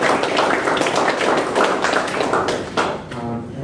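Audience applauding with many hands clapping; the applause dies away about three seconds in, as a man's voice begins.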